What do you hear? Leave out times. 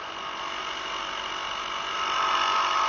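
Small vintage Johnson 2 HP Seahorse two-stroke outboard motor running steadily while pushing a canoe along.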